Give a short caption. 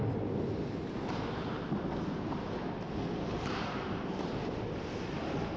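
Ice hockey game on the rink: a steady rumble of skating and rink noise, broken by a few sharp knocks of play.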